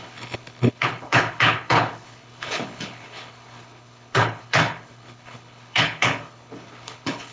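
Sharp knocks of blows on a wooden bed frame, tapping the headboard and rail joints home into the post: a quick run of four about a second in, a pair a few seconds later, another pair, then lighter taps near the end.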